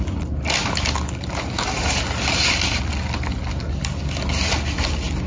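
Paper wrapping on a deli sandwich rustling and crinkling as it is handled and bitten into, with scattered light crackles and a short burst of rustling about halfway through.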